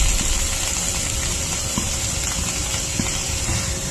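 Freshly added chopped onion sizzling steadily in hot butter in a nonstick frying pan while being stirred with a silicone spatula, the sizzle easing slightly as it goes.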